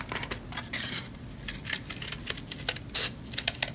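Scissors cutting through thin cardboard: a string of faint, irregular short snips and crunches as the blades work around a circle.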